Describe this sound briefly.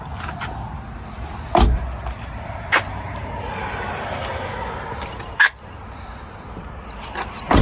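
2018 Toyota Camry's doors being shut.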